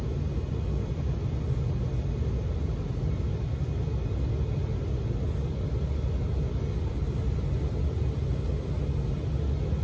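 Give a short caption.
Steady low rumble inside the passenger cabin of an Embraer 175 airliner on final approach: the noise of its twin turbofan engines and the airflow over the fuselage, unchanging throughout.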